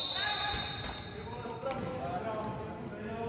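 A referee's whistle gives one sharp, steady high blast of under a second, just after the start, in an echoing sports hall. Voices and a couple of knocks on the wooden floor follow.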